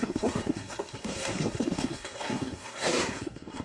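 Cardboard shipping box being opened by hand: packing tape and paper pulled off and the flaps lifted, with a rapid rough rustling and a loud rip about three seconds in.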